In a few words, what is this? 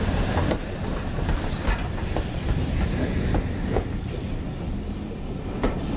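steam train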